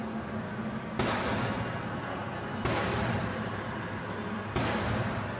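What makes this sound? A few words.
glass impact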